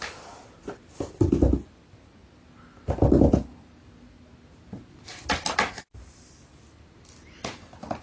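Short bursts of rustling and scraping, about four, from movement in a clear plastic laundry basket holding a cat. The loudest comes about three seconds in.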